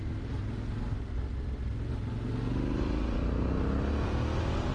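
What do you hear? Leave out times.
Yamaha Ténéré 700's parallel-twin engine with an Akrapovič exhaust, running under way with steady wind and road noise.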